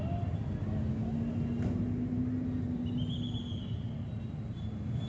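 Bus engine running with a steady low rumble as the bus moves slowly across the station yard. A steady low hum rises over it from about a second in to about five seconds in, and there is one sharp click about two seconds in.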